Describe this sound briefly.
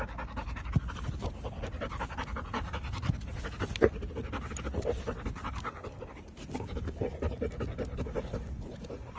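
Appenzeller Mountain Dog panting fast and steadily close up, with a few sharp clicks along the way.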